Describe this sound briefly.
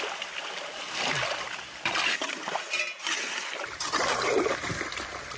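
Shovels and a garden fork digging in wet mud along a shallow ditch of running muddy water: repeated scoops, scrapes and splashes.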